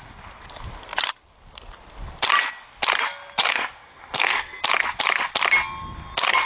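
.22 rimfire gun firing a string of about a dozen shots at an uneven pace, some quick pairs and some longer gaps, with steel plate targets ringing briefly after hits.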